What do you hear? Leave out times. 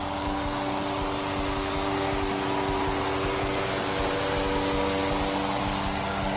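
Briggs & Stratton Vanguard 16 hp V-twin petrol engine of a remote-controlled tracked slope mower, running steadily at constant speed.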